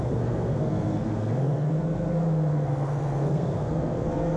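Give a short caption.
Boat's outboard motor running steadily.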